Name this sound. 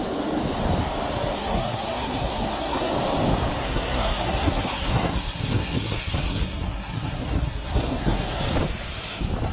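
steam locomotive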